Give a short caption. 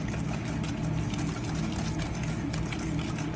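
A wire whisk beating egg yolks, sugar and cornstarch in a stainless steel bowl.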